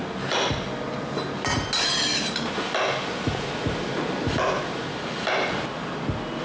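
Chef's knife chopping shiitake mushrooms on an end-grain wooden cutting board: the blade knocks down through the caps onto the board about once a second. There is a short scraping sound a little over one and a half seconds in.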